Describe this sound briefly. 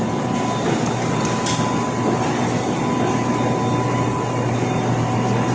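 Steady hum and whir of a CO2 laser cutting machine running, with a thin steady whine through it.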